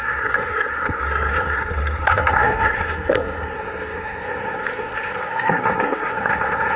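Water sloshing and dripping as a hand moves through swimming-pool water and lifts out a small wet toy, with a few light splashes or knocks, over a steady faint background hum.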